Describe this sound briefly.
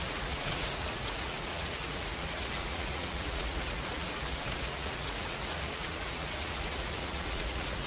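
Steady rain, an even hiss with no breaks.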